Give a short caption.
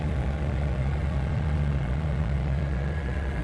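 Texan Top Class light aircraft's piston engine and propeller droning steadily at cruise power, heard from inside the cockpit.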